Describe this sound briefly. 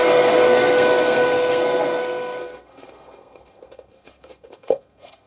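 Shop vac running with a steady motor whine.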